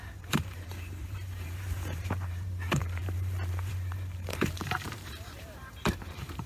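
A mattock striking hard, dry, stony soil four times while digging a trench, single sharp blows one and a half to two and a half seconds apart.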